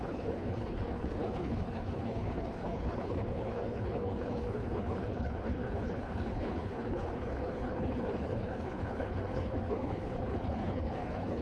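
An electric train running steadily along the line, heard from on board: a constant rumble of wheels on rail with a few thin, wavering whining tones over it.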